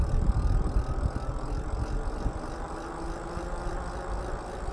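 Wind rumbling and buffeting on the microphone as the e-bike moves along at speed, with a faint electric motor whine rising a little in pitch underneath.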